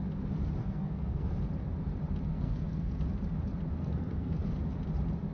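Steady road and engine noise inside a moving passenger van's cabin: a continuous low rumble with a steady hum.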